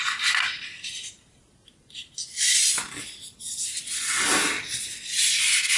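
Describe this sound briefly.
A sheet of origami paper folded in half by hand and creased under the fingers: dry rubbing and rustling of paper.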